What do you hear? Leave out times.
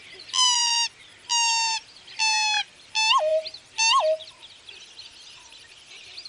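Pheasant-tailed jacana calling.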